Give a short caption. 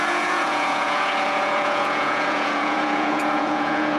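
Two muscle cars accelerating hard side by side down a drag strip at full throttle, their engines a loud, steady, slowly rising note.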